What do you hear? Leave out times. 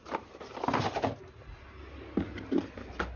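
Boxes of crayons and drawing books being lifted out of a desk drawer and set down on a wooden table: scattered knocks, clatter and rustling of handled items.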